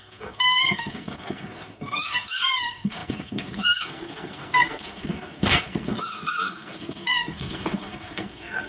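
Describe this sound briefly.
Husky chewing a squeaky rubber pumpkin toy, setting off quick runs of high squeaks again and again.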